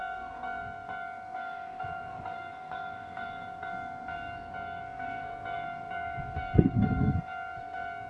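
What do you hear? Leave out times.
Japanese railway level crossing's warning bell ringing a steady, evenly repeating tone.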